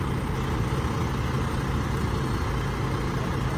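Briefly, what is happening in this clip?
Fire engine's diesel engine idling steadily with a low, constant rumble.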